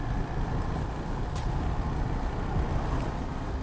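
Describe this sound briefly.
Riding noise on a moving motorcycle: a loud, steady rush of wind on the microphone, with the engine running underneath.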